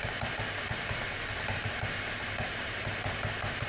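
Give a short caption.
Stylus tapping on a tablet screen.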